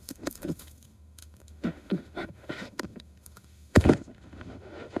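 Close handling noise: a fleece blanket rustling, with a string of small plastic clicks and taps as a pacifier is pushed into a plastic baby doll's mouth. A louder rustling knock comes about four seconds in.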